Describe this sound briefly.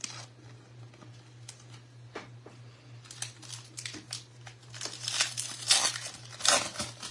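A 2024 Bowman baseball card pack's wrapper being torn open and crinkled, with cards rubbing as they come out.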